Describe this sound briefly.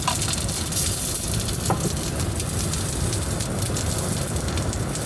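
Dumplings frying in oil in a small frying pan over a canister gas stove: a loud steady sizzle with scattered crackles.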